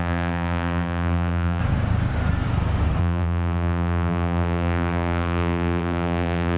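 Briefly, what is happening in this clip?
Steady road traffic noise from cars, trucks and motorcycles passing on a busy road.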